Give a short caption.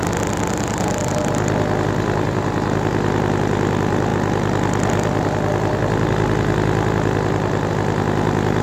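Top-loading washing machine spinning its tub fast on a spin cycle: a steady motor hum of several constant tones over a rumble.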